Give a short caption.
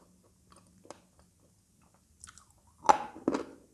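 Lump of white edible chalk bitten and chewed close to the microphone.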